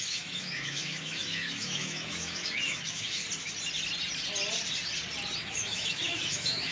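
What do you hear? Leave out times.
A roomful of caged small birds, budgerigars and finches among them, chirping and tweeting over one another without a break.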